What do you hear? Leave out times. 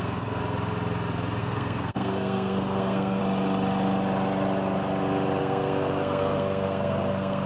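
Gasoline engine running steadily at a constant speed.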